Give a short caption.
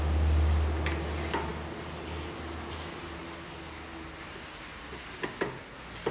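Socket wrench on the 18 mm bolts clamping a Nissan Qashqai's front strut to the steering knuckle.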